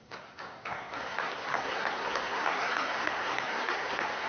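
Audience applause building from near silence about half a second in, with individual claps standing out about three times a second.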